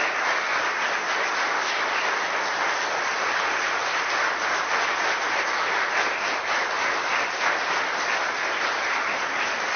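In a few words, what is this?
applause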